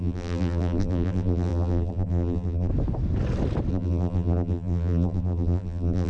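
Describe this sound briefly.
Wind buffeting an action camera's microphone while riding a mountain bike down a dirt trail, over the steady rumble of the tyres and irregular knocks and rattles from the bike.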